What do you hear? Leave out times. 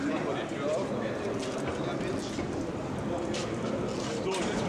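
Indistinct chatter of a crowd of people in a large hall.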